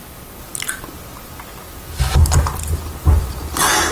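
Steady microphone hiss with a few soft bumps and a click, then a breath drawn near the end, just before speech begins.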